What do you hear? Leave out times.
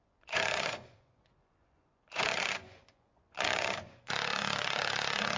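Cordless impact wrench with a swivel socket hammering on a bolt under a Johnson 40 hp outboard's lower unit, worked back and forth on the stubborn bolt. It runs in about eight short bursts.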